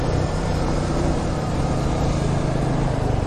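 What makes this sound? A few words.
motorcycle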